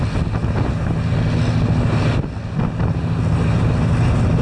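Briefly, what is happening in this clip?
Steady low engine drone and road noise from a moving car following a lorry, with wind on the microphone.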